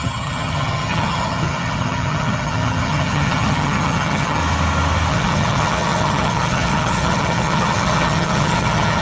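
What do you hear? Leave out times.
Heavy diesel engine of a John Deere 670CH motor grader running under load as it grades the ground, with a thin high whine that wanders in pitch.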